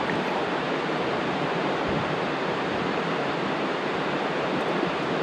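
Steady rush of a flowing river.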